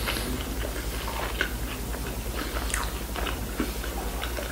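A person chewing a mouthful of burger with the mouth closed: faint, irregular small clicks and smacks.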